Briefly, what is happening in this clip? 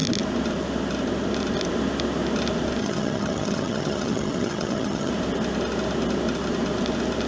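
Steady road and engine noise inside a moving car's cabin.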